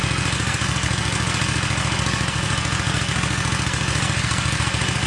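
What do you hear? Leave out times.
Engine running fast and steady.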